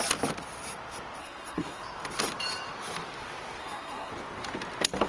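Aluminum stabilizer-float arm sliding into its aluminum crossbar socket on a kayak sail rig: metal-on-metal knocks and clicks at the start, a faint scraping squeak partway through, and more clicks near the end as the spring button locks the arm in place.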